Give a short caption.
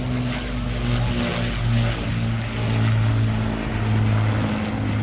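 Avro Lancaster bomber's four Rolls-Royce Merlin V12 engines droning as it flies low past.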